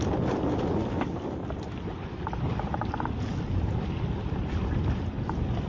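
Wind buffeting the microphone on a small open boat, with choppy water against the hull. A quick run of light clicks about two and a half seconds in.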